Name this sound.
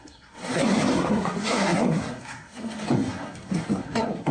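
bricks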